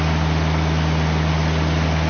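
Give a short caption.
TimberKing 2020 band sawmill's engine running steadily under load while its Kenne-SAW bandsaw blade cuts along a log, the engine's hum joined by the hiss of the blade in the wood.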